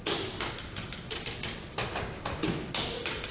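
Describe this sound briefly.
Percussion instruments struck with sticks.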